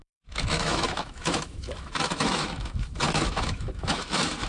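Cast net being hauled in by hand over the side of a wooden boat: wet netting and line rasping over the gunwale, with a sharp knock about once a second as each pull comes in.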